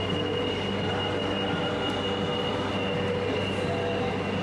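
Madrid Metro train standing at an underground platform, its onboard electrical equipment running with a steady high-pitched whine over a lower hum.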